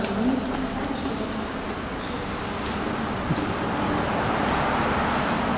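Water from a courtyard fountain splashing into its stone basin, a steady rush that grows a little louder toward the end, with faint voices of passers-by.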